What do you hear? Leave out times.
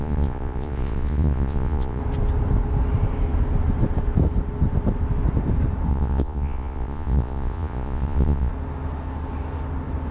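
Wind buffeting the microphone in a continuous low rumble, with a faint steady hum underneath and scattered light clicks and knocks.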